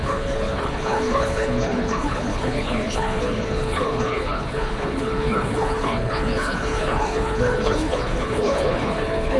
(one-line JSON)
{"title": "Putuo District, Shanghai - Square in front of the station", "date": "2013-11-23 13:50:00", "description": "The crowd, Waiting for a friend to greet the arrival of sound and conversation, TV station outside wall advertising voice, Zoom H6+ Soundman OKM II", "latitude": "31.25", "longitude": "121.45", "altitude": "5", "timezone": "Asia/Shanghai"}